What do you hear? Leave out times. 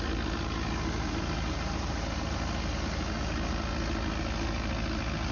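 Tractor-driven thresher running steadily under load while crop is fed in: the tractor's engine turning the machine's drum through the PTO, an even, unbroken machine din.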